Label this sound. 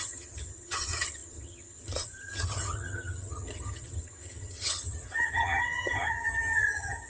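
rooster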